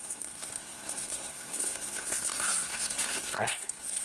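Durian seedling leaves rustling and a paper tag crackling as a name tag is tied onto the seedling's stem by hand, an irregular run of small crackles.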